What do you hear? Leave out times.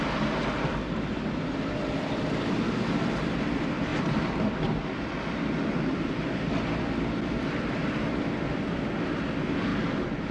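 Car being driven on a narrow lane, heard from inside the cabin: steady engine and tyre-on-road noise with small rises and falls.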